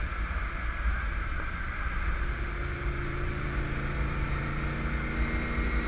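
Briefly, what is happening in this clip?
1991 Camaro Z28 1LE's 305 TPI V8 under power, over heavy wind and road noise.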